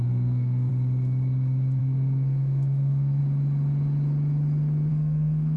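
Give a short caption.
Car engine heard from inside the cabin, accelerating, its note rising slowly and steadily.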